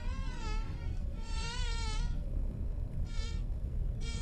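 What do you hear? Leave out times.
A mosquito whining in a series of passes, its high thin pitch wavering and gliding up and down as it comes and goes.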